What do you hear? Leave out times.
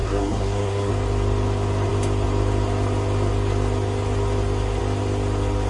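Bosch Classixx 6 front-loading washing machine in its wash phase: the motor hums steadily as the drum turns a pillow through sudsy water.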